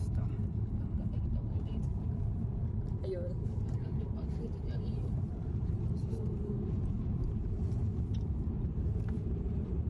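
Moving car heard from inside the cabin: a loud, steady low rumble of road and engine noise.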